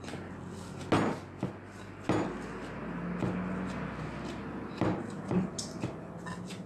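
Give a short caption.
A glass mixing bowl knocking and clinking as hands work risen bread dough inside it, with soft rustling between a handful of sharp knocks.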